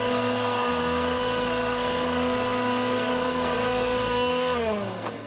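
Electric mixer grinder running steadily, grinding whole spices and garlic with water into a paste, with a steady motor whine; it is switched off about four and a half seconds in and winds down with a falling whine.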